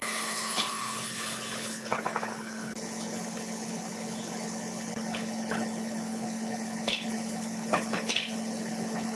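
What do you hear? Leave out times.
Woodshop sounds: a steady machine hum, with scattered knocks and clatter as hardwood boards are handled and marked out.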